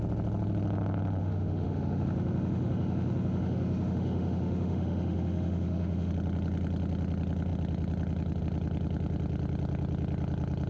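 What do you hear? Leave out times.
Cold start of a 2004 Ford F-150's 5.4-litre Triton V8 through straight-piped 2.5-inch true dual exhaust with the rear catalytic converters deleted.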